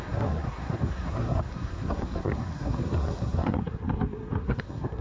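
Wind buffeting the microphone of a phone filming from a moving car, a loud, irregular low rumble, with road traffic noise underneath.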